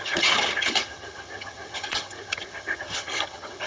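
Shetland sheepdog panting close to the microphone, with one sharp click about halfway through.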